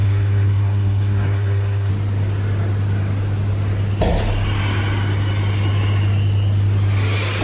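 A steady low electrical hum with faint hiss. About halfway through, a low rumble and a brighter hiss start suddenly and swell near the end.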